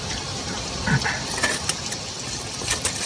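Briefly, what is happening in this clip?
Steady rain with water trickling and pouring, during a thunderstorm.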